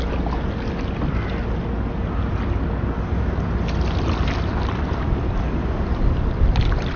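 Wind rumbling on the microphone over water sounds around a canoe on a river, with a few light splashes about halfway through and near the end.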